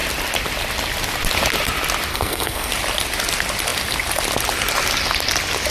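Rain falling in woodland: a steady light patter with scattered drops landing close by, three louder sharp taps about one to one and a half seconds in.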